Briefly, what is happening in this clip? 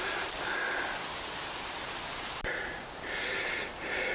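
A person breathing hard, out of breath from climbing a steep hill, with several short hissy breaths in a row.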